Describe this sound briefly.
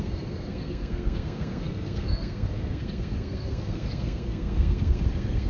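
Woodland ambience.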